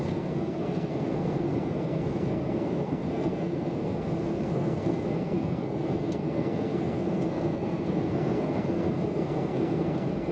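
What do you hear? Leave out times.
Cabin noise of a Boeing 737-8200 (737 MAX) in flight, heard from a window seat: a steady roar of airflow and its CFM LEAP-1B engines, with a constant hum. A few faint ticks sound over it.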